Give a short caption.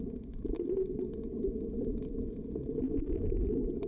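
Muffled underwater rumble of water moving around a submerged camera in its waterproof housing.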